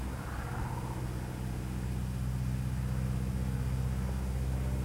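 Agricultural airplane's propeller engine running steadily overhead, a low even hum that grows louder as the plane comes closer.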